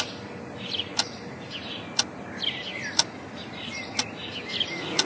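A clock ticking faintly and evenly, once a second, with faint bird chirps between the ticks.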